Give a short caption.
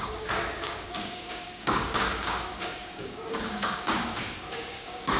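Bare feet landing on a foam step block and a rubber gym floor during quick step-ups: a string of irregular thumps.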